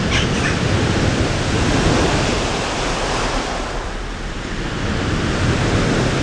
Agios Georgios Pegeias, Πέγεια, Cyprus - beachcoming on White River Beach
White River Beach is a lovely, scruffy little beach near Agios Giorgios and the Avakas Gorge on the Akamas Peninsular. We found an amazing little homestead carved in the the stone caves and lots of good wood for burning. As we were in an apartment in Kathikas in January we needed wood and we were being charged 10Eu per bag. On the first day we were there it was very stormy with huge waves. Three days later everything was very quiet. I could even hear the Western Jackdaws · (Coloeus monedula) on the cliffs. The road is unmetaled just after this and you can gently bump along (in an appropriate vehicle) to Lara beach where you may see turtles. Recorded using omni Primo capsules in spaced array to Olympus LS 11